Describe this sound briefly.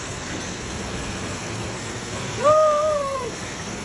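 Waterfall rushing steadily.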